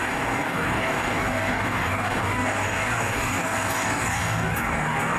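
A vehicle engine running steadily close by, under a loud, even rushing noise with a low hum.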